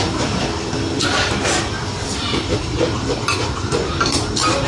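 A metal spoon clinking and scraping against a glass bowl in a few sharp knocks, with chewing sounds between them.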